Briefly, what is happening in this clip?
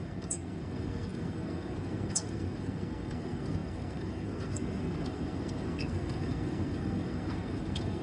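Steady low background rumble, like running traffic or an engine nearby.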